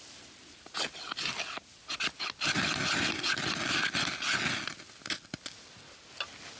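Knife spine scraped hard down a ferrocerium rod to shower sparks onto a tinder bundle: a few short rasping strikes, then a quick run of scrapes about two and a half to four and a half seconds in, thinning to odd scratches and clicks near the end.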